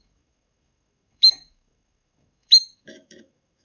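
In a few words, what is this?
canary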